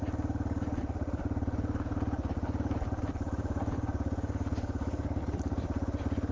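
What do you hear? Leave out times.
Yamaha TT-R230's air-cooled single-cylinder four-stroke engine running under way.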